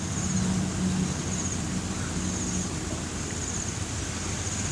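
Steady outdoor background noise with a low rumble, and a faint, thin high chirp repeating roughly once a second.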